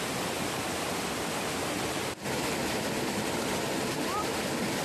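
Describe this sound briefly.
Steady rush of flowing stream water.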